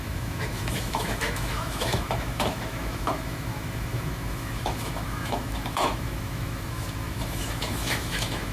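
Cairn terrier mouthing and chewing a plastic GoBone toy: scattered faint clicks of teeth on the hard plastic, with one sharp click about six seconds in.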